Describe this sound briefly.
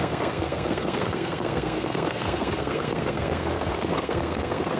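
A few light clicks of utensils.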